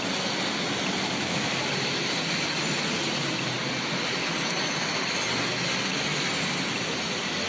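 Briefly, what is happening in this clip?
Articulated low-floor tram passing close by on street track: a steady noise of the tram running, mixed with street traffic noise.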